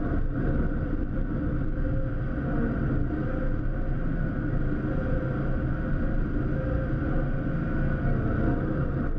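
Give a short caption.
Cub Cadet LTX1050 KW lawn tractor's engine running steadily while plowing snow.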